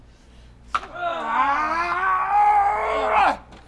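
A man's long, drawn-out yell or groan, starting about a second in and held for about two and a half seconds, its pitch wavering and then dropping away as it ends.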